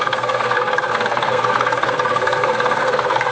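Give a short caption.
Restored belt-driven reciprocating air compressor running under its electric motor: a loud, steady mechanical hum and clatter.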